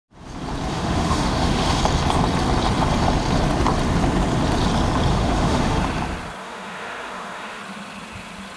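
Steady, loud rumble of vehicle engine and tyres on a dirt road, heard while following a fire department water tender that is spraying water onto the road. It starts just under half a second in and drops to a much quieter steady background about six and a half seconds in.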